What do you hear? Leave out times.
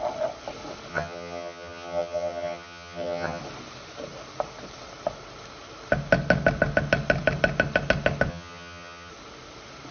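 Frying in a steel pot.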